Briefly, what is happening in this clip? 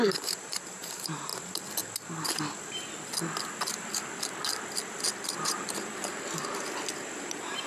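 Small hand trowel scraping and scratching through dry, loose soil, with many sharp clicks from the blade and grit, over a steady high insect hum.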